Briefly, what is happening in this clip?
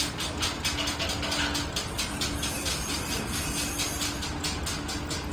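Antique tractor engine running steadily under way.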